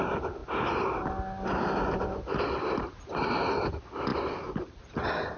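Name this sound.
breathing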